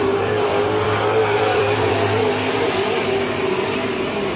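Several dirt-track stock cars racing around an oval, their engines loud and steady, with a pitch that wavers up and down as they work through the turns.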